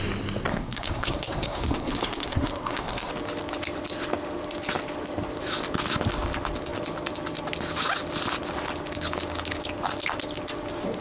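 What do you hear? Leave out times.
A person biting and chewing food close to the microphone, with many short, irregular wet mouth clicks and crunches. They are eating a chicken wing piece from butter chicken.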